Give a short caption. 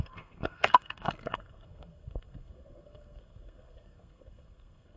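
Water sloshing and bubbling around an underwater action camera, muffled, over a faint steady hum.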